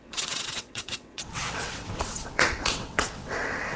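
Hands brushing and rubbing across a fabric drop cloth on a worktable, with a few sharp light clicks in the second half.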